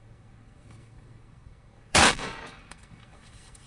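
A single shotgun shot at a pigeon, very loud, a little over two seconds in, its echo fading over about half a second.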